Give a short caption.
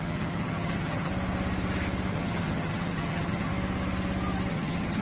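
Sawmill vertical band saw running with a steady machine drone while mahogany timber is fed through the blade.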